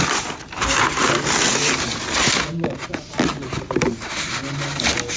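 Cardboard shoe box being handled and opened by hand: irregular rustling and scraping, with a few sharp taps or knocks.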